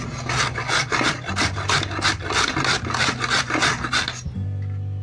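Carrots being grated on a handheld stainless-steel grater, quick repeated scraping strokes that stop about four seconds in.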